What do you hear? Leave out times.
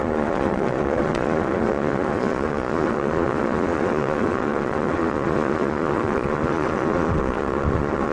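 Steady hum and hiss of room noise, with a few faint steady tones and no distinct events.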